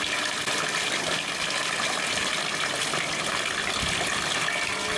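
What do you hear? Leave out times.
Water pouring steadily from a stone fountain spout into a pond, a continuous even splashing rush.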